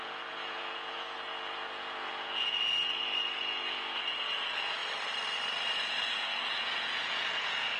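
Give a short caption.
Flex 24V cordless reciprocating saw cutting through a metal pipe with a metal-cutting blade, orbital action off: a steady run of motor and reciprocating blade.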